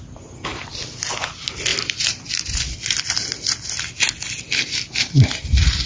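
Close, rapid crinkling and rustling: a run of small dry crackles as something dry is handled.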